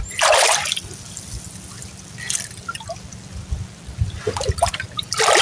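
Two short spurts of splashing water, about half a second in and again near the end, from a freshly caught squid squirting water.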